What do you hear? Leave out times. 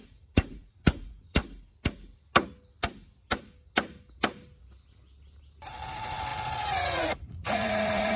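Birds chirping over a low rumble.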